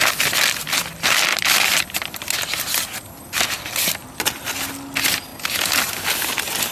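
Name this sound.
newspaper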